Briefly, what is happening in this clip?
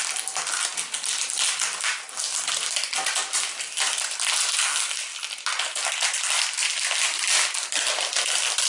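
Fast, continuous plastic clicking and crinkling: the layers of a MoYu WeiLong GTS 3x3 speedcube being turned in the hands, and clear plastic wrapping being crumpled and pulled off a new cube.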